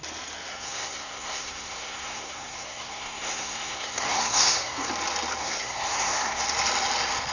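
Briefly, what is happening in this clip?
River water splashing and trickling around a fishing net worked from a small boat.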